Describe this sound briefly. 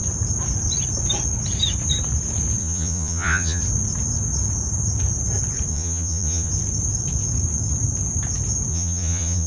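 Crickets trilling in a steady, unbroken high-pitched chorus over a low constant rumble.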